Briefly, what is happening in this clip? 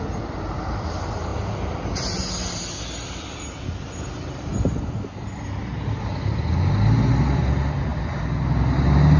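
Diesel semi-trucks hauling scrap trailers passing one after another.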